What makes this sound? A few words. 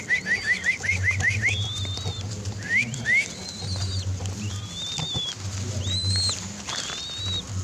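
whistle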